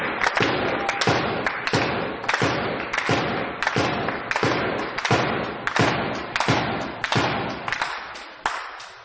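Spectators in the hall beating out a steady rhythm in unison, about two beats a second, slowly dying away.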